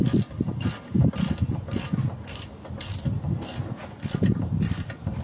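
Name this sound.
ratchet wrench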